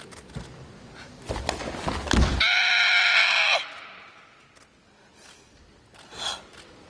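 A karateka's kiai: one loud shout held for about a second, coming right after two sharp snaps of a kata technique. A shorter, softer swish follows near the end.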